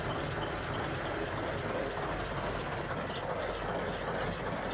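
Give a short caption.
Six-cylinder Baudouin slow-running marine diesel engine running steadily up close, while it charges its starting-air tank for the next start.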